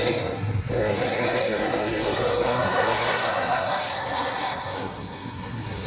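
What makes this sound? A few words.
train horn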